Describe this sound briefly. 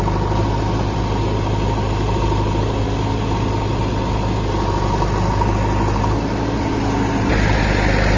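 Diesel engines of a JCB 3DX backhoe loader and a Massey Ferguson tractor running steadily.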